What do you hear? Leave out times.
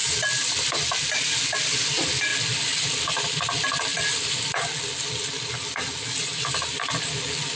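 Chicken strips and sliced bell peppers sizzling in a frying pan as a wooden spoon stirs them, with frequent light clicks and knocks of the spoon against the pan.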